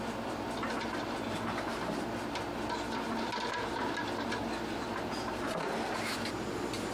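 Eggs clicking against one another and against a stainless steel pot as hands move them about in water, with small splashes over a steady background hum. The loudest knock comes about three-quarters of the way through.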